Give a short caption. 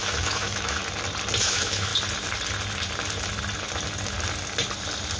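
Slices of Chinese New Year cake (nian gao) frying in hot oil in a wok.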